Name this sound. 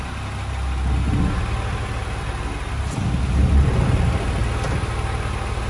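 car engine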